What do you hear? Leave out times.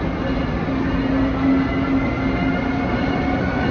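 Amtrak Siemens ACS-64 electric locomotive and its Amfleet passenger cars rolling past close by in an underground station, a steady rumble of wheels on rails.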